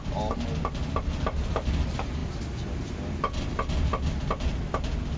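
Meat cleaver chopping roast meat on a thick wooden chopping block: a regular series of sharp knocks, about three a second, with a pause of about a second midway. A steady low rumble runs underneath.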